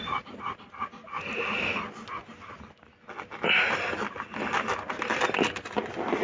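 Dog panting while a litter of newborn German shepherd puppies nurses, with irregular suckling and shuffling sounds from the puppies at the teats. The breaths and small noises come in uneven bursts, the loudest about three and a half seconds in.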